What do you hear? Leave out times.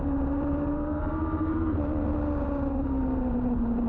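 Kawasaki ZX-10R's inline-four engine running at high revs on track, its pitch rising and falling gently with the throttle through corners, over low wind buffeting on the microphone.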